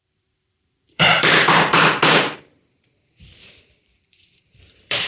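Loud knocking on a door: five knocks in quick succession, about four a second, followed by a short fainter sound near the end.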